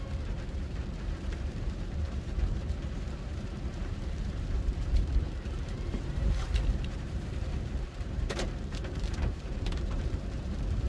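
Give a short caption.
Car driving on a wet road in the rain, heard from inside the cabin: a steady low rumble of engine and tyres, with rain on the car and a few sharp ticks.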